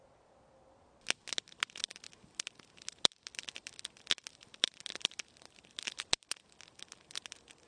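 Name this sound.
crackling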